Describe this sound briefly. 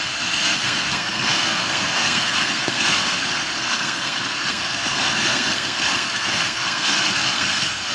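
Ground firework fountain going off.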